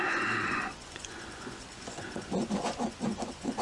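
Coin scraping the latex coating off a scratch-off lottery ticket in short, irregular strokes, starting about two and a half seconds in after a brief hush.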